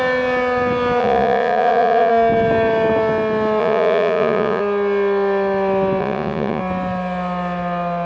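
Federal Signal 2001-SRNB rotating mechanical warning siren winding down at the end of its one-minute alert, its pitch falling steadily.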